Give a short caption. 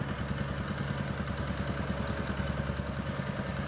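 Kubota DC-70 Plus crawler combine harvester's diesel engine running steadily with a fast, even pulse as the machine moves.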